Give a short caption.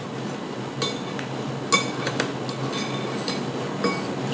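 Metal spoon and fork clinking against a ceramic plate while scooping rice: about a dozen sharp, ringing clinks at irregular intervals.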